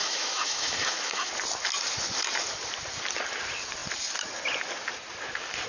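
Footsteps rustling through dry grass with a handful of sharp clicks and knocks, the two loudest about half a second apart near the middle.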